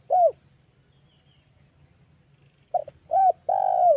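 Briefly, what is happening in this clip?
Female spotted dove cooing.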